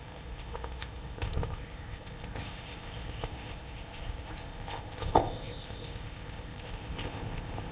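Pakora batter frying in hot ghee in a kadhai: a faint, even sizzle with small crackles. One sharp knock a little past halfway through.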